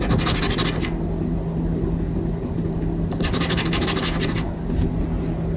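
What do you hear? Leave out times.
Fingernail scratching the latex coating off a paper scratch-off lottery ticket.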